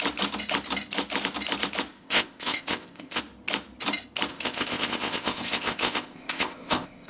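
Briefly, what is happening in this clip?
IBM Correcting Selectric II electric typewriter typing fast and loud: rapid strikes of its golf-ball typing element in long runs, broken by a few short pauses. The steady hum of its motor runs beneath.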